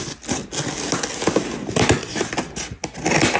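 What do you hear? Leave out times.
Cardboard shipping box being torn open by hand: its tape and cardboard ripping, with rustling and crinkling of the packaging.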